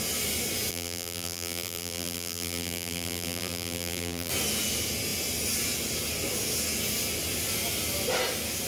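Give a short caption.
TIG welding arc on chrome-alloy steel, a steady hiss over a low electrical hum.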